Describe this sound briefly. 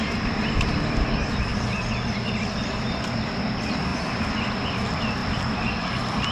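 Footsteps walking on a wet paved road, over a steady low hum and outdoor background noise.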